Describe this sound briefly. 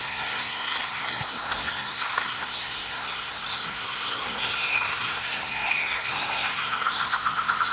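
Tropical forest ambience of birds and insects.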